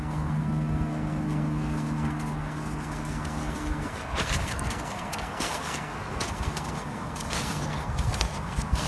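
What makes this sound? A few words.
footsteps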